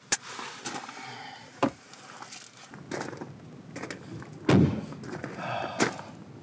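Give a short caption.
Gear being handled at a pickup truck: rustling of clothing and a backpack, footsteps on gravel, and scattered clicks and knocks.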